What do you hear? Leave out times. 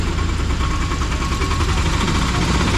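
Auto rickshaw's single-cylinder engine running steadily on the move, heard from the passenger seat as a strong low hum with road noise.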